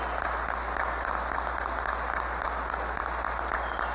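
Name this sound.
applause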